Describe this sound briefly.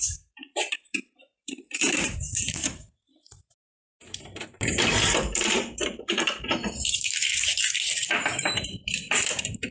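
Blue shipping tape being peeled off the plastic body of an Epson EcoTank L3210 printer: repeated crackly tearing strips and small plastic clicks.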